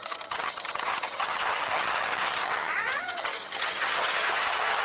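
A large conifer falling after being cut: its branches rush and swish, with dense crackling and snapping of limbs that builds up. A short rising-and-falling call cuts through about three seconds in.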